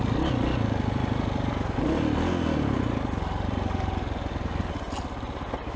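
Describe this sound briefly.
Honda CRF230F's single-cylinder four-stroke engine running as the bike is ridden, its revs rising and falling with the throttle over rough ground.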